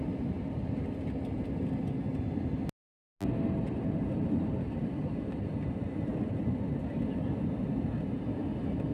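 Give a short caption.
Airbus jet cabin noise at a window seat beside the wing: the steady rumble of the turbofan engine and airflow in flight.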